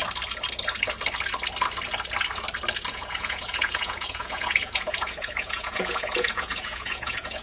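Water dripping and trickling from a kitchen sink's water supply line into water collected in an aluminium foil pan, a steady rapid patter of drops. It is the house plumbing draining out after the main water valve has been shut off.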